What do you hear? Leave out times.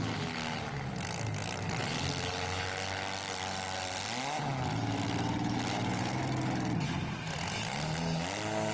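Several demolition-derby compact car engines revving up and down over and over, their pitches overlapping, as the cars push against each other.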